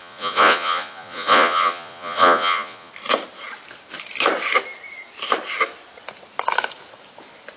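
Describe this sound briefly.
Kitchen knife slicing a green bell pepper on a wooden cutting board.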